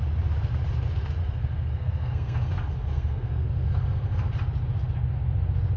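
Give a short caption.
TasRail container freight train rolling away: scattered faint clicks from the wagons' wheels over a steady low rumble.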